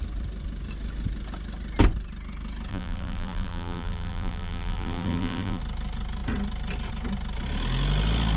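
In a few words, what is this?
car engine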